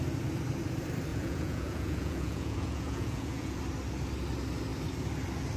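Heavy diesel engine of road-paving machinery running steadily, a constant low rumble with a steady hum over it.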